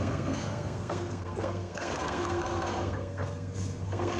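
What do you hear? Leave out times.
Komatsu PC210 hydraulic excavator's diesel engine running steadily, with a constant mechanical clatter and humming tones.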